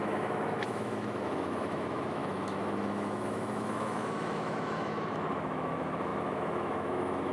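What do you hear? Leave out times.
Cummins ISC diesel engine and Allison automatic transmission of a 2002 Blue Bird CS transit bus, heard from inside the passenger cabin while under way: a steady drone that shifts a little in pitch, with a faint high whine over it and a few brief rattles.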